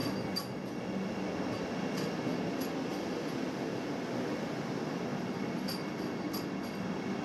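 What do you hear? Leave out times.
Vande Bharat Express electric multiple unit creeping past at walking pace: a steady rolling rumble with a low hum and a higher steady tone, and light clicks recurring throughout.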